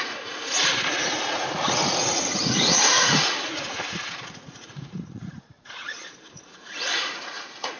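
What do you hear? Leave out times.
HPI Savage XL Flux brushless electric RC monster truck driving on asphalt: bursts of motor whine and tyre noise as it is throttled up.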